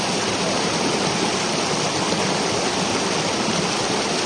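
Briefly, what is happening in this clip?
Pond water rushing and churning through a breach in a peat beaver dam as the pond drains. A steady, unbroken rush of water.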